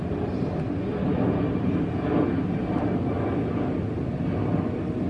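Airbus A320-216's CFM56 turbofan engines heard from the ground as the airliner flies over: a steady jet rumble with no distinct changes.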